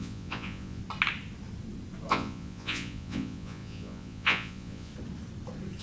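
Snooker cue tip striking the cue ball with a sharp click, followed by several lighter clicks of balls. The cue ball hits the yellow with a second sharp click about four seconds in.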